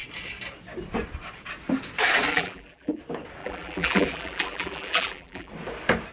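Labrador retriever puppy panting and breathing noisily as it moves about, a string of short breathy bursts at irregular intervals, with a louder rush of noise about one and a half seconds in.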